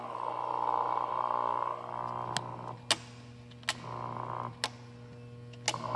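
Rotary switch clicking on, then the milling machine's coolant pump running with a whine over a steady hum. The whine comes and goes over the following seconds, broken by several more sharp clicks.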